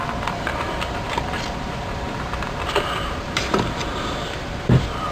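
Light clicks and taps from small items being handled on a workbench, a few faint ones followed by one sharper click just under five seconds in.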